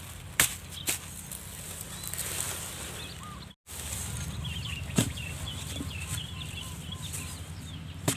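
A metal digging pipe is jabbed into hard, dry soil, giving several sharp, irregularly spaced strikes as a field-crab burrow is dug out.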